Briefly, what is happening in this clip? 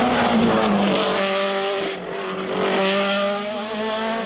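Hill-climb racing cars' engines revving hard, one car after another. The pitch rises and falls again and again, with abrupt changes where one car gives way to the next.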